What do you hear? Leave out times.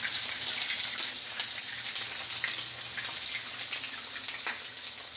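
Pork belly strips frying in hot oil in a nonstick pan.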